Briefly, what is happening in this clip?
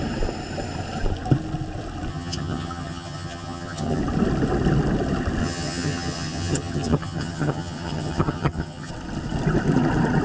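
Scuba diver breathing through a regulator underwater: a short hissing inhale through the regulator.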